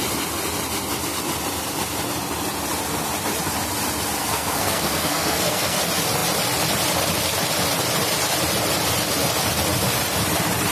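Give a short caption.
Strong gush of water pouring from an irrigation pump's outlet pipe into a concrete tank.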